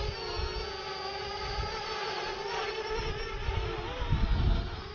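Parrot Bebop 2 quadcopter hovering, its propellers giving a steady whine whose pitch wavers slightly as it holds against the wind. Wind gusts rumble on the microphone, most strongly a little past the middle.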